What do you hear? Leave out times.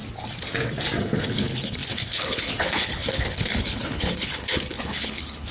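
Livestock moving about: irregular clicks, patter and shuffling of hooves on the ground.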